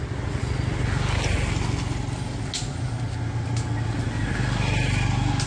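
Small motorbikes passing along the road, their engine sound swelling as each goes by, about a second in and again near five seconds. A single sharp click sounds near the middle.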